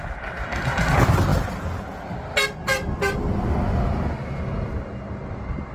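A car goes by close, then three short, quick horn toots, each a clear pitched blast. A red intercity coach follows, passing close with its engine running and tyres on the road.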